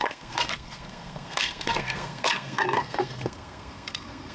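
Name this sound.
fire lighting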